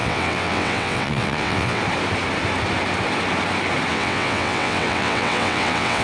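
Steady rain falling on a tiled courtyard floor, an even hiss that grows slightly louder toward the end.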